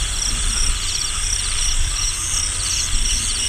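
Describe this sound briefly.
Wind rumbling on the microphone, with crickets chirping in quick repeating pulses high above it.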